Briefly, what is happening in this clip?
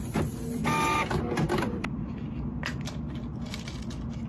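Canon ink-tank inkjet printer printing a page.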